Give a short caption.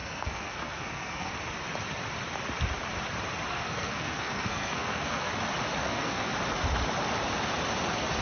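Rushing mountain creek, a steady flow of water that grows gradually louder.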